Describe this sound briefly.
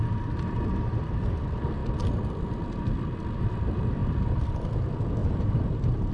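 Ride ambience from a bicycle-mounted camera: a steady low rumble of wind and road noise, with a faint steady high tone and a few light ticks.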